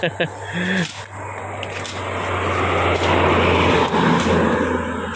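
A vehicle passing on the road, its noise swelling to a peak about three and a half seconds in and then fading, after brief laughter at the start.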